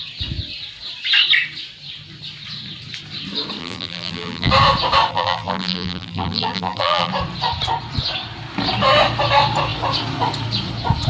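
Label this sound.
chicken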